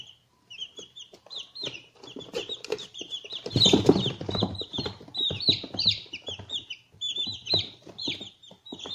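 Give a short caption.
Newly hatched Ayam Cemani chicks peeping constantly in rapid, short, high calls.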